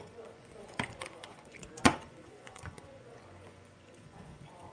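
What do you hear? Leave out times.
Hand screwdriver taking screws out of an incubator's plastic base: irregular sharp clicks and taps as the bit seats, turns and knocks against the plastic.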